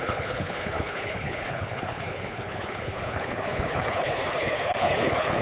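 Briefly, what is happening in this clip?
Airbus A330-300 freighter's jet engines running at taxi power: a steady rushing whine that grows slightly louder as the aircraft moves along the taxiway.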